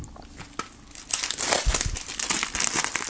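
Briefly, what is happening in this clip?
Plastic shrink-wrap film being slit and pulled off a CD jewel case: a few light scrapes and clicks.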